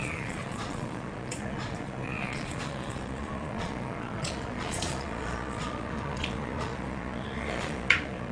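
Wet eating sounds of rice mixed with dal and curry eaten by hand from a steel plate: squishing of fingers working the rice, chewing and small mouth clicks, with one sharp smack about eight seconds in as the loudest sound.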